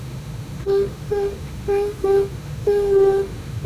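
A person humming a short tune with closed lips: a run of notes on nearly one pitch starting about a second in, four short ones and then two longer held ones.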